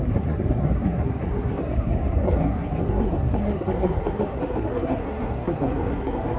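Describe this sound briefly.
Ichibata Electric Railway two-car electric train running past.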